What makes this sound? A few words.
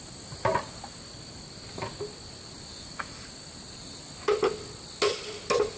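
hand tool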